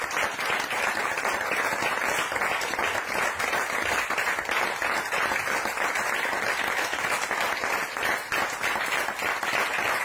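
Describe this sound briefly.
A small seated audience applauding: steady, dense clapping of many hands with no letup.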